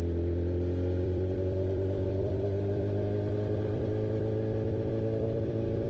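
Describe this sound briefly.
Straight-piped sport bike engine under way.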